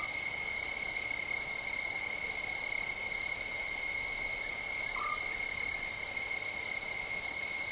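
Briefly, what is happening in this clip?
Night chorus of frogs and insects.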